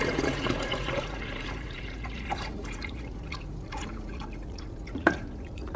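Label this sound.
pouring water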